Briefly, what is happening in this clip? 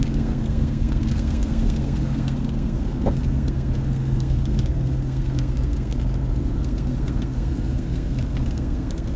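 Car driving on a wet road, heard from inside the cabin: a steady low engine and road drone.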